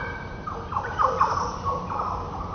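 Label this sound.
birds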